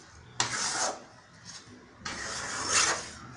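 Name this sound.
spatula stirring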